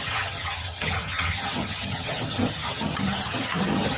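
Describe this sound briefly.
Three eggs frying and sizzling in a kadai with onion-tomato masala while a flat metal spatula stirs, scrapes and breaks them up. Now and then there is a sharp click as the spatula strikes the pan.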